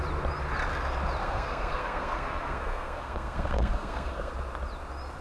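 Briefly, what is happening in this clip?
Footsteps on dry ground with low handling and wind rumble on a handheld camera, and a small bird giving short falling chirps a few times in the background.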